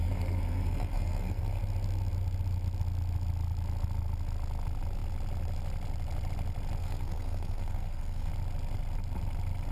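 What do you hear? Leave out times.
Motorcycle engine running steadily while riding, a low steady rumble.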